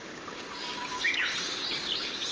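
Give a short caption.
Stream water running steadily over rocks.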